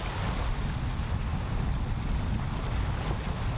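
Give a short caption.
Small waves breaking and washing up a sandy beach.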